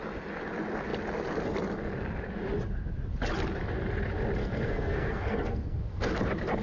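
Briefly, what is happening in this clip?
Wind buffeting the camera microphone as a Specialized Fuse 27.5+ hardtail mountain bike rolls fast downhill over a dirt and gravel trail.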